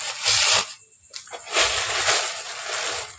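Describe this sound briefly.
Cats eating dry kibble from a steel bowl: crunching and kibble rattling against the metal in irregular bursts.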